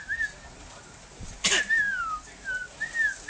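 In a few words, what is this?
whistling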